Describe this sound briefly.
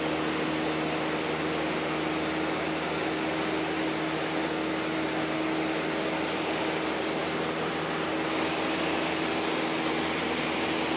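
Cessna 152's four-cylinder Lycoming O-235 engine and propeller running steadily in level flight, heard inside the cockpit as a constant hum with a hiss over it.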